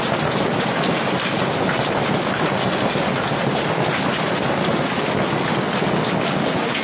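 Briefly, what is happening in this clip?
Heavy hail mixed with rain falling in a thunderstorm onto a paved street and parked cars: a loud, steady hiss made of countless small impacts.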